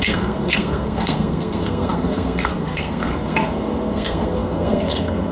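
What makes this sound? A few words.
eating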